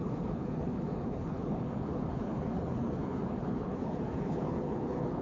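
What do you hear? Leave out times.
Steady cabin noise of an Airbus A320-251N in flight: the drone of its CFM LEAP-1A engines and rushing air, with a steady hum.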